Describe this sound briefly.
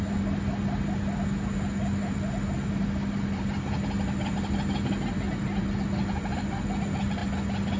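White-breasted waterhens calling.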